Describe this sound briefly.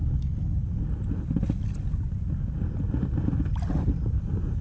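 Wind buffeting the microphone as a steady low rumble.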